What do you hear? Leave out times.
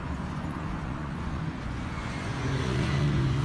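Road traffic: car engines running and passing by with tyre noise.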